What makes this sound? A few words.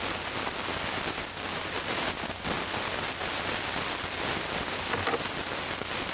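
static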